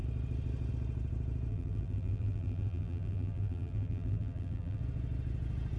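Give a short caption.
Harley-Davidson Iron 883's air-cooled V-twin running steadily at idle, heard close up from the rider's seat.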